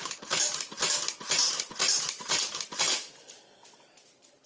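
Umarex Beretta M12S spring-powered airsoft pistol slam-firing: the action is worked rapidly with the trigger held down, each stroke cocking the spring and firing a shot with a sharp clack, about two a second. The shots stop about three seconds in.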